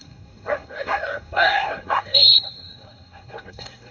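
Players shouting across the pitch, then a short, shrill referee's whistle blast about two and a half seconds in, the loudest sound, stopping play.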